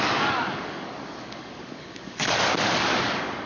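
Aerial firework shells bursting overhead: the slowly fading boom of one bang at the start, a loud bang about two seconds in, and another near the end, each trailing off slowly.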